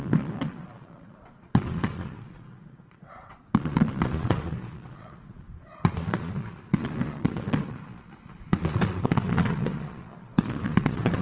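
Aerial fireworks shells bursting one after another: about seven sharp bangs, each followed by a rolling rumble and crackling, dying away near the end.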